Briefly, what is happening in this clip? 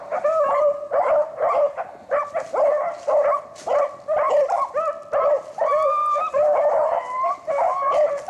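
A pack of beagles baying with several voices overlapping and no break, the hounds giving tongue while trailing a rabbit's scent.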